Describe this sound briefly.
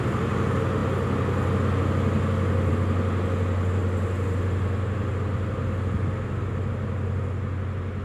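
Diesel engine of a Class 43 HST power car working under power as the train moves along the platform.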